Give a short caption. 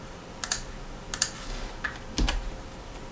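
Computer keyboard keys and mouse buttons clicking.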